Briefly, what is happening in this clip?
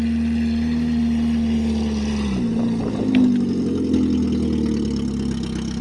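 Volkswagen Golf Mk3 hatchback's engine as the car is driven over a grass field, revving up and down through the gears.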